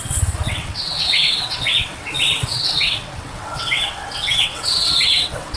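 A bird singing faintly: two runs of short, quick chirping notes, the first about a second in and the second about four seconds in.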